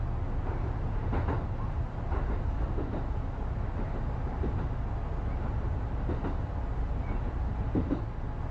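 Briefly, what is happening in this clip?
Electric commuter train running along single track, heard from inside the front car: a steady low rumble from the running gear, with irregular clicks and knocks from the wheels on the track.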